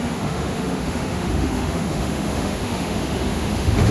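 Rushing water along a ride boat's flume channel, a steady loud rush that swells about four seconds in as the boat tips down the water slope.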